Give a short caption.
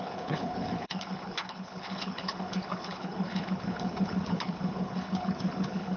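Small boat's outboard engine idling with a steady, fast, even pulsing. Scattered light clicks and knocks sound over it.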